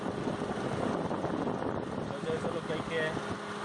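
Electric radiator cooling fans running steadily together with the idling engine, just switched on by the coolant temperature switch. They cut in only at a high engine temperature, which the mechanic takes to be a possibly faulty or dirty temperature sensor switching them on too late.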